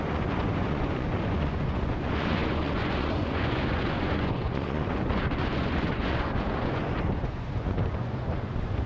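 Wind buffeting a GoPro Hero 7 Black's microphone while riding: a loud, steady rush of noise that swells in gusts a few times.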